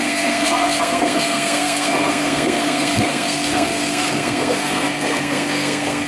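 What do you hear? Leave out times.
Electric pressure washer running, its water jet spraying against a motorcycle: a steady motor hum under the hiss of the spray.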